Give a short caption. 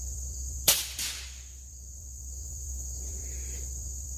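Crickets chirping steadily.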